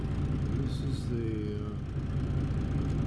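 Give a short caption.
Dump truck's diesel engine idling steadily, heard from inside the cab.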